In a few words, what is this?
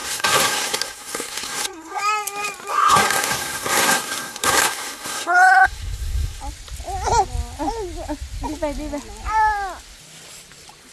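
baby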